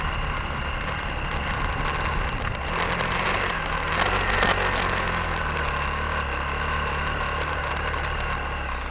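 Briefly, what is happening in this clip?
Motorcycle engine running steadily while the bike rides over a rough dirt and stone track, with frequent knocks and rattles from bumps.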